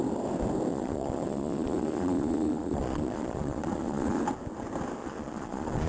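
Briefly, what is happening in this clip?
Snowboard sliding and scraping over packed snow, a rough steady rumble picked up by a helmet-mounted camera.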